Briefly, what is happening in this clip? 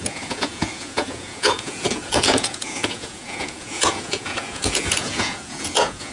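Locking pliers clamped on a rusty screw head in an aluminium camper window frame, turning the screw out.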